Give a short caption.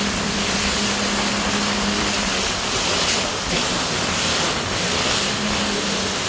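Jet ski engine running steadily at cruising speed, with water rushing and spraying and wind buffeting the microphone.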